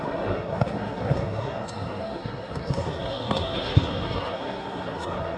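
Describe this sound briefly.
Indoor volleyball play in a large hall: the ball being struck and bouncing on the court, sneakers squeaking, and players calling out.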